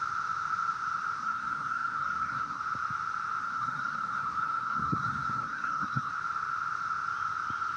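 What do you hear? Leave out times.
A dense chorus of Brood II periodical cicadas: one steady, unbroken drone.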